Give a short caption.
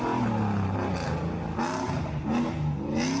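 Rally car engine revving hard as it drives past on a stage, its pitch rising and falling with throttle and gear changes.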